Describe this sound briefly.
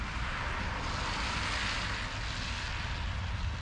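A vehicle passing on the snowy street.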